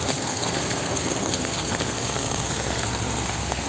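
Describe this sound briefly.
Steady rain falling on a wet lane and vegetation, an even hiss.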